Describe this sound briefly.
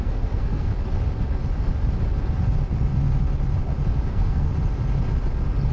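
Honda SP 125's single-cylinder engine held flat out at top speed, a steady engine tone under heavy wind rumble on the microphone.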